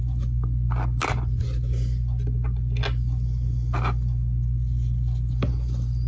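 Light clicks and rustles from tiny 1/64-scale figures and their clear plastic display tray being handled by gloved fingers, with one sharp click about a second in and a few softer ones later, over a steady low hum.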